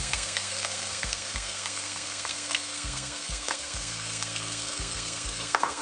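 Tomato-cashew puree sizzling as it is poured into a hot kadai of butter and spices and stirred with a wooden spoon. A steady frying hiss runs throughout, with a few light clicks.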